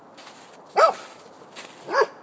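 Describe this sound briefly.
Golden retriever barking.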